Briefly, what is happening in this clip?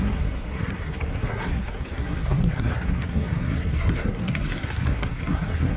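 Wind buffeting the microphone while riding: a steady low rumble of wind and road noise, with a few faint clicks.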